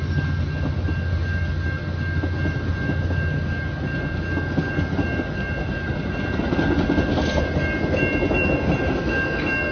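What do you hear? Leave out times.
Train rumbling past and fading.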